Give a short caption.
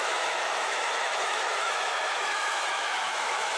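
Container flat wagons of a freight train rolling past close by: a loud, steady rush of steel wheels on rail.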